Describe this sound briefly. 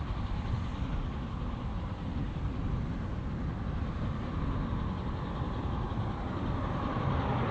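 Narrow-gauge steam locomotive running towards the listener with its train, over a steady low rumble.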